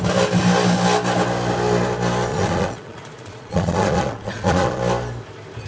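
Plasma from a grape arcing inside a running microwave oven: a loud electrical buzz over a low hum. It cuts out for about a second around the middle, then flares up again and eases off near the end.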